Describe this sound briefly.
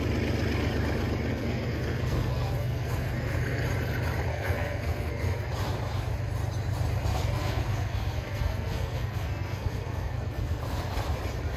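Diesel freight locomotives passing close by, their engines running with a deep, steady rumble.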